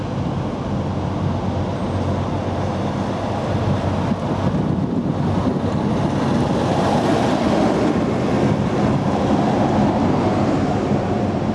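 Steady low outdoor rumble with wind buffeting the microphone; a faint steady whine joins near the end.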